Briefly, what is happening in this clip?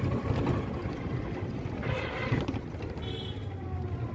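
Riding in an open-sided electric rickshaw (toto): steady low road rumble with wind on the microphone.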